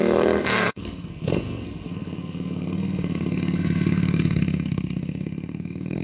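2003 Harley-Davidson Dyna Low Rider's Twin Cam V-twin with Screamin' Eagle exhaust pulling away under acceleration, its pitch rising. It cuts off abruptly about half a second in, and a motorcycle engine runs on, the revs rising slowly and falling again.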